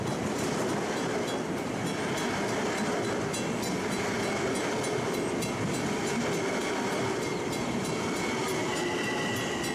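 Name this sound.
train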